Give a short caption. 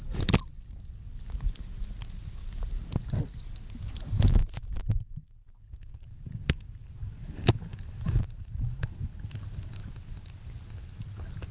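Muffled underwater rumble and gurgling of moving water, as heard by a camera held under the sea surface, with frequent knocks and clicks throughout.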